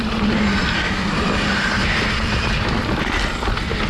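Mountain bike rolling down a dirt trail: steady rumble of tyres on dirt with wind on the camera microphone, and a faint knock about three seconds in.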